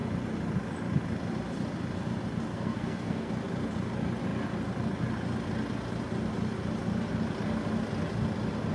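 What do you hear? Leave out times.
Class 156 diesel multiple unit's underfloor engine idling steadily, a low even drone that holds through.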